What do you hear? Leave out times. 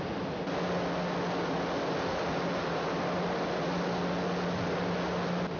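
Steady rushing of wind and water past a car ferry under way, over the low steady drone of the ship's engines.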